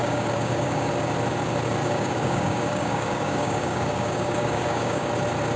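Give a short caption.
Steady low machine hum, like a motor or fan running, with an even hiss and no distinct events.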